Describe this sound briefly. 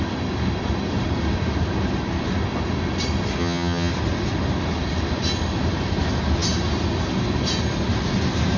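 Loaded freight train of aggregate-rock hopper cars rolling past with a steady low rumble.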